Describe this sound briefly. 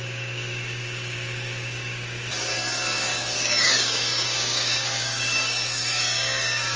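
Table saw running steadily while a crosscut sled carries a plywood test piece through the blade.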